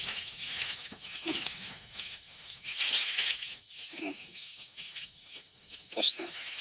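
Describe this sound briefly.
A loud, steady, high-pitched insect chorus drones without a break.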